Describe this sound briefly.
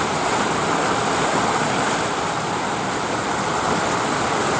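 Steady, even rushing noise with no distinct events and no change in level.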